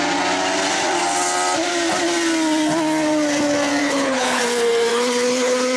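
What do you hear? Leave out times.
Open-cockpit sports prototype race car's engine running hard through a hairpin.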